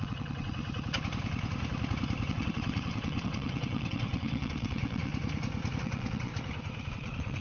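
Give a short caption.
Walking tractor engine running steadily as it pulls a fertilizer spreader across a rice paddy, with a fast, even pulsing beat.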